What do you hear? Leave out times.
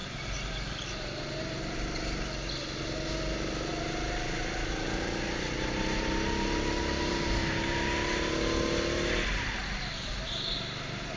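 Go-kart engine heard from the driver's helmet.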